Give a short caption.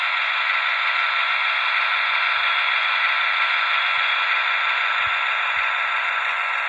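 Sound decoder in an HO-scale EMD SD70ACe model locomotive playing its diesel prime mover running steadily after the startup sequence, through the model's small speaker: an even, hissy engine sound with a steady high tone running through it.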